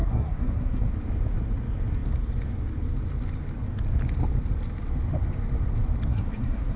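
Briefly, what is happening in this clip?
Wind buffeting the microphone of a camera riding on a moving bicycle: a steady low rumble, with a few faint clicks.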